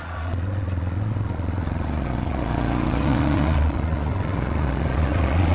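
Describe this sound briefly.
ATV engine running as the four-wheeler is ridden, its pitch rising and falling with the throttle.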